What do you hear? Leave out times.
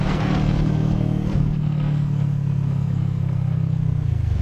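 CFMoto NK400 motorcycle engine running at a steady cruise.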